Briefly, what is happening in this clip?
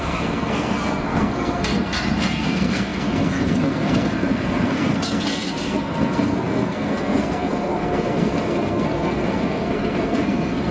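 Class 66 diesel locomotive with its two-stroke V12 engine running as it passes close by, hauling auto ballaster hopper wagons, with wheels rolling on the rails.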